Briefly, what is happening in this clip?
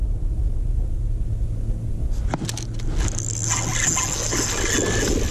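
Steady low rumble on the microphone.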